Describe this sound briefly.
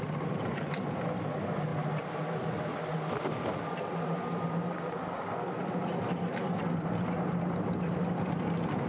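Club Car Precedent electric golf cart driving along a paved street: a steady drone from its drive motor and tyres, with rattles and clicks from the cart's body and wind on the microphone.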